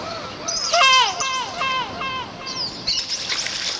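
A bird calling: a quick run of about six falling notes starting about a second in, the first the loudest, followed by fainter high chirps near the end.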